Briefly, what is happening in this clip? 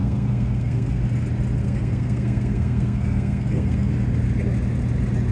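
Steady low mechanical hum of running rooftop machinery, a constant-pitched drone with a faint rushing noise over it.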